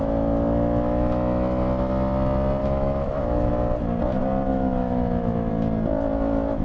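FKM 3GP 300cc motorcycle engine pulling at a steady pitch while riding, fitted with an aftermarket exhaust. The note dips briefly twice about halfway through and twice more near the end, over wind noise.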